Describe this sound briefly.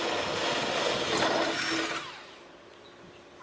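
Cordless drill spinning a 3/8-inch bit, first running lightly.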